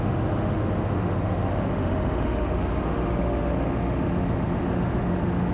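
Steady engine-room drone of running ship's auxiliary machinery: a continuous low hum with a faint steady tone above it.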